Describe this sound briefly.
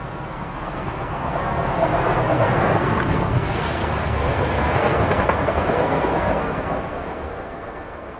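Diesel-hauled railhead treatment train approaching and passing close by.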